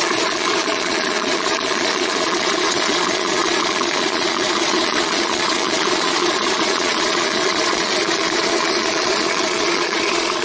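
Electric stand mixer running at speed, its wire whisk beating sponge cake batter in a stainless steel bowl: a steady motor hum with a fast, even ticking. It cuts off suddenly near the end.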